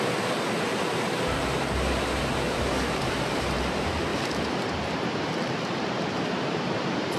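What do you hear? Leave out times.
Steady rushing outdoor noise.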